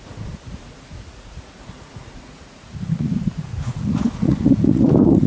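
Wind buffeting the handheld camera's microphone: a low rumble that fades almost away in the first half and builds again from about two and a half seconds in.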